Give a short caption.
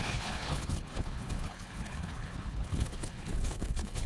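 Off-road 4x4 SUV's engine running as it crawls through mud and over mounds, under heavy wind rumble on the microphone.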